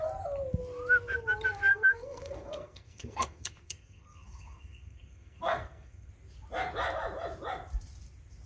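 A puppy whining in one long wavering cry for about three seconds, followed later by a few short barks.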